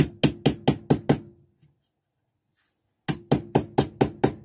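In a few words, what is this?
hammer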